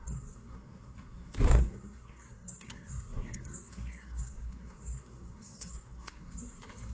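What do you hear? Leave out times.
Small songbirds at a seed feeder giving short, sharp, very high chip notes over and over.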